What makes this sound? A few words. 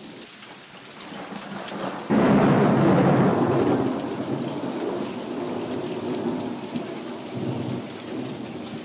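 thunderstorm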